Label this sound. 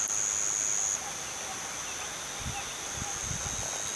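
insect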